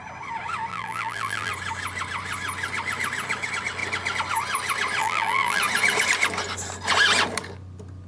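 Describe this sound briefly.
Electric motor and gear drive of a 4x4 RC rock crawler built on an ECX Barrage chassis, whining high as it drives, with quick rises and falls in pitch as the throttle is worked.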